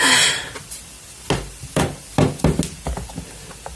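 A short breathy sigh, then a quick run of about half a dozen sharp taps and knocks over a second and a half, with fainter ticks after them: hard plastic pony figures being walked and set down on a plastic toy castle playset.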